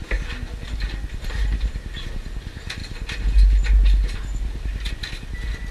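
Knife slicing through a prime rib roast on a wooden cutting board: irregular clicks and knocks as the blade saws through the meat and meets the board, over a low rumble.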